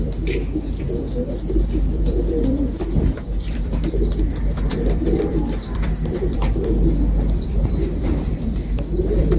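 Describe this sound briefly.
Domestic pigeons cooing over and over, low rolling coos, with a steady high chirping running behind them.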